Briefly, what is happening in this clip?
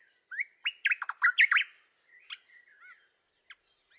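Birdsong.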